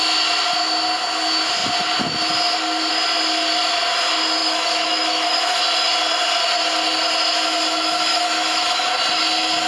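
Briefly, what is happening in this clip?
Airbus A330-300's twin turbofan engines at taxi power as the airliner taxis past: a loud, steady whine with several held tones.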